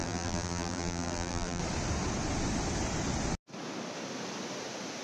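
A river in flood rushing through a barrage: a loud, steady rush of water with heavy low rumble. It cuts out abruptly about three and a half seconds in, then resumes as a thinner rush with less rumble.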